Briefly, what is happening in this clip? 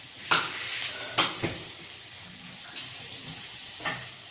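Coriander and cumin seeds sizzling in hot oil in an aluminium kadai.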